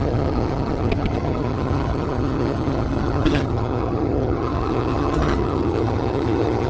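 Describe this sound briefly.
Heat pump outdoor unit's R-410A compressor running with a steady, loud mechanical noise that sounds horrible, as if full of rocks: a noise the technician takes for an internal mechanical malfunction, with the compressor barely pumping. A few short knocks and clicks of the metal service panel being handled sound over it.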